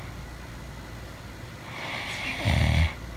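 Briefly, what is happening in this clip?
A sleeping person snoring.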